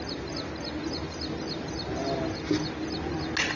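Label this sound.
hoe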